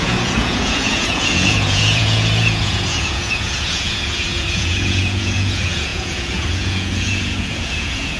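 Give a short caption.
City street traffic: car and bus engines running and passing, swelling and fading as vehicles go by.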